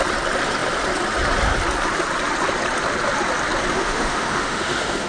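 Steady, fairly faint rushing of a small mountain stream.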